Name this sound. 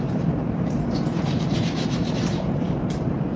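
knife cutting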